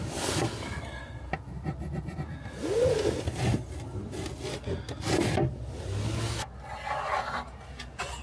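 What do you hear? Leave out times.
Timber and plywood being handled and worked by hand: rubbing and scraping with irregular sharp knocks, three of them louder than the rest.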